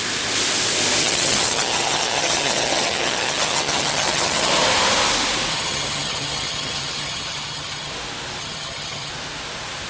cars driving on wet suburban street with ambience.